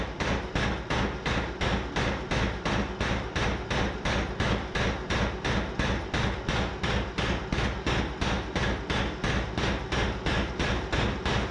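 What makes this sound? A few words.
power hammer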